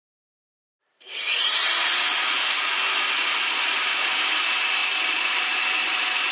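Corded electric drill boring a pilot hole up through the wooden roof layers, starting suddenly about a second in and then running steadily.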